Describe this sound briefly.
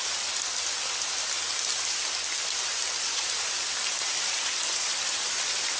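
Heavy rain falling steadily on a window: an even hiss with scattered sharp ticks of single drops striking.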